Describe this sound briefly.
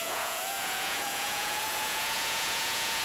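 FPV quadcopter's brushless motors and propellers whining, the pitch rising and falling with the throttle over a rush of air.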